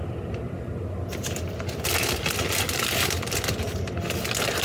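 Thin plastic bag crinkling as hands dig into it, starting about two seconds in and carrying on as a busy, uneven crackle.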